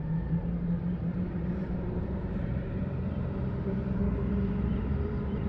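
Steady drone of a motorboat engine across the water, its pitch creeping slightly higher about halfway through.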